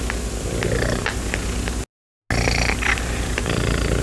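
Domestic cat purring steadily up close, with a few faint clicks. The sound drops out completely for about half a second midway.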